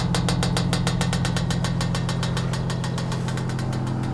from/behind window, Mladinska, Maribor, Slovenia - grater touching glass pot, electric oven with ventilator, apple pie
15 April, 19:49